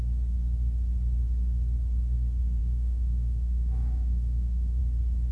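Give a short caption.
Steady low hum.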